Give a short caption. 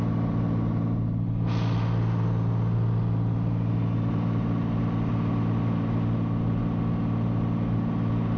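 Cessna 182's piston engine and propeller droning steadily, heard from inside the cabin.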